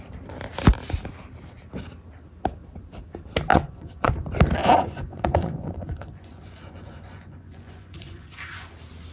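Sheet of patterned craft paper being handled and laid on a desk, rustling, with several sharp knocks and clicks of things set down, the loudest about three seconds in, and a short rustle near the end.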